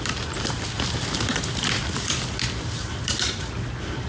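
Antlers of sparring deer bucks clacking together: irregular sharp clicks, a few of them louder, with a quick double clack near the end.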